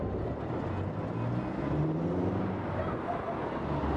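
Heavy truck diesel engines running, with one engine rising in pitch about one and a half seconds in as a tractor unit pulls away.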